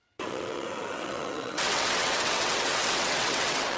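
Sustained, heavily distorted gunfire noise. It starts suddenly about half a second in and turns louder and harsher about two seconds in.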